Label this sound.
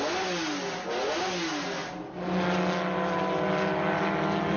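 car engine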